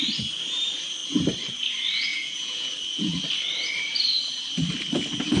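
Outdoor wildlife ambience: a bird repeating short chirping notes every second or two over a steady insect drone, with a few brief low thuds.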